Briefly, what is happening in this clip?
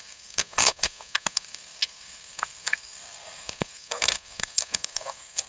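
Metal clicks and clinks of bolts and an Allen key as a rear sprocket is bolted onto a motorcycle wheel hub.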